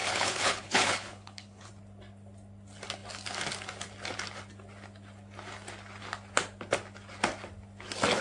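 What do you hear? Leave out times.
Plastic packaging crinkling and rustling in long stretches, with scattered sharp clicks and knocks of hard plastic filter parts being handled.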